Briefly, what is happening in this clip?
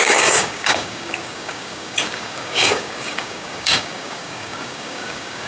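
Close-up eating noises of a man eating rice, pork and greens by hand.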